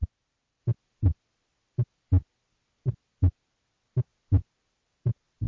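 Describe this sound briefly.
Heart sounds at the left upper sternal border.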